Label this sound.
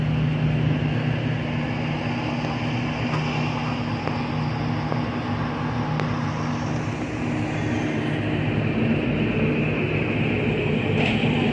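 room hum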